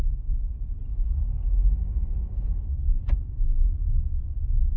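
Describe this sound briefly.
A car's engine and road rumble heard from inside the cabin while driving slowly.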